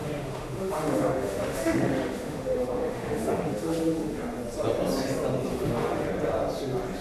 tokyo, shugoarts gallery, opening
opening crowd at loft based gallery shugoarts - here at an exhibition of artist Jun Yang
international city scapes - social ambiences and topographic field recordings